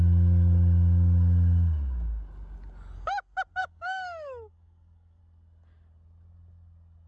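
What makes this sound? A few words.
truck engine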